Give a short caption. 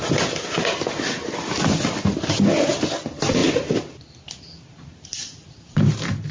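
A cardboard shipping box being opened by hand: packing tape and a label peeled and torn off, cardboard flaps and wrapping rustling, with a few sharp knocks as the box is handled.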